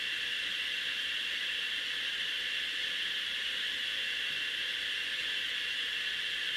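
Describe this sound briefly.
DeWalt radial arm saw with a 16-inch blade spinning free without cutting: a steady, loud whine.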